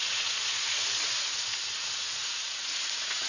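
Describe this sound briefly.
Chicken pieces and sliced onion sizzling in a Lodge cast iron skillet while being stirred.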